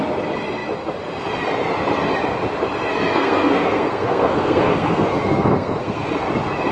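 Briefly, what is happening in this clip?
WAP-7 electric locomotive's horn.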